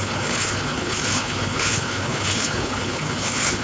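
Kitchen knife blade scraping the skin off a zucchini, a short rasping stroke repeated about every two-thirds of a second.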